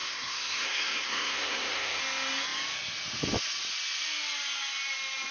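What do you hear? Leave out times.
Handheld electric sander with a round pad running against wood, a steady motor whine whose pitch dips slightly as it is pressed into the work.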